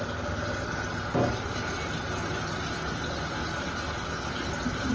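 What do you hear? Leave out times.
Tap water running steadily into a saucepan, filling it with water for boiling.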